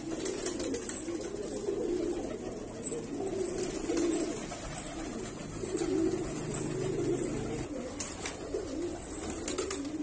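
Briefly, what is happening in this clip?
A loft full of Pakistani high flyer pigeons cooing steadily. Wings flap now and then.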